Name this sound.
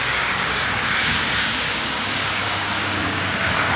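engine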